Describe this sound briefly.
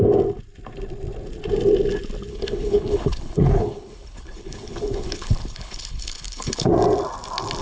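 Muffled underwater sound of moving water and bubbling.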